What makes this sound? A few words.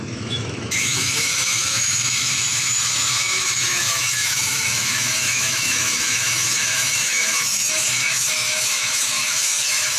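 power tool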